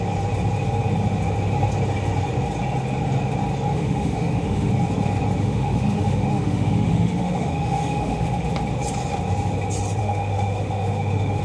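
Low, steady rumble of an engine running, dipping briefly and then returning, over a faint constant hum; a couple of light clicks near the end.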